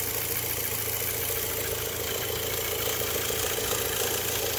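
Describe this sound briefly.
MK5 Golf GTI's 2.0-litre turbocharged four-cylinder engine idling steadily at operating temperature, an engine the owner says has a timing issue.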